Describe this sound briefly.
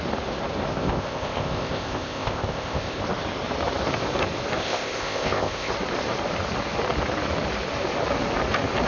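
Tugboat under way: the wake churning and rushing along the hull, with the boat's engine running steadily underneath and wind buffeting the microphone.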